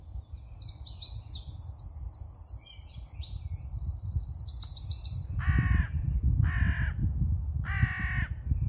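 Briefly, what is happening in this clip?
House sparrows calling: chirps and rapid trilled begging calls from fledglings being fed by the adults, in clusters with short gaps.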